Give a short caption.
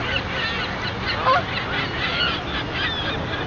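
A flock of Canada geese honking: many overlapping calls go on throughout, with some louder, nearer honks standing out here and there.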